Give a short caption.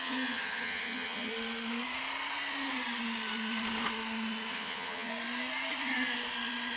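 Handheld electric concrete needle vibrator running with its poker in wet concrete.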